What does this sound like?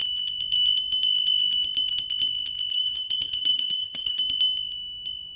Sound effects > Other
bell small2
another small bell ringing
bell, ring, tingle, chime